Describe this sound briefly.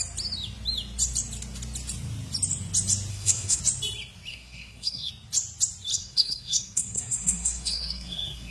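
Caged male Van Hasselt's sunbird singing hard: a rapid run of thin, high chirps and short twittering trills.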